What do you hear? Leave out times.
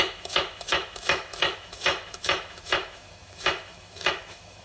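Chef's knife chopping garlic cloves on a plastic cutting board.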